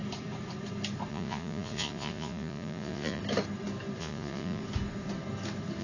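Steady low hum of a running window air conditioner, with scattered clicks and knocks from a plastic blender jar being handled and set back onto its base about three seconds in. The blender motor is not running.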